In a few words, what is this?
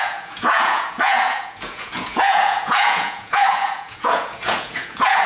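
dog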